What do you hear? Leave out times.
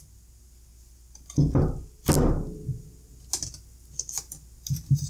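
Hands handling sealed lead-acid batteries on a workbench: irregular clicks, clacks and knocks of the plastic battery cases being pulled apart and set down, with some scuffing.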